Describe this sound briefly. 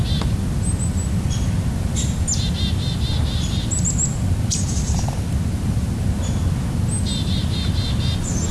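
Black-capped chickadees giving chick-a-dee calls.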